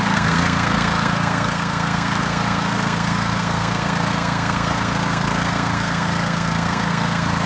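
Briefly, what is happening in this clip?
KingCraft portable generator's 13 hp engine on a cold start.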